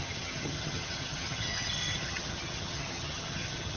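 Electric water pump and electric fuel pump on a model V12 engine's test rig running steadily while fuel pressure builds, with an uneven low rumble underneath.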